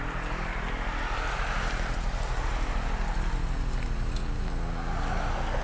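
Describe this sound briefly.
Dodge Challenger's engine running at low speed as the car rolls in and slows, with the hum of its tyres on pavement.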